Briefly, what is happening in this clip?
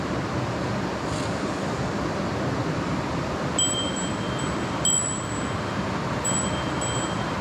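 Steady rushing of a mountain stream and its small cascade.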